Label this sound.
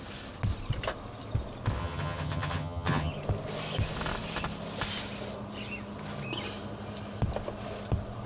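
bird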